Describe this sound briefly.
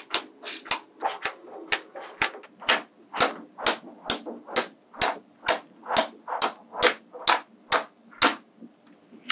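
Small magnetic balls snapping together in sharp clicks, singly and in quick runs, as strips and sheets of balls are pressed into place.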